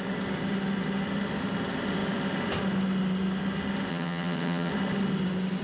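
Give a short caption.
John Deere 2038R compact tractor's three-cylinder diesel running steadily under load, driving a Frontier RC2072 rotary cutter (bush hog) through tall grass and weeds.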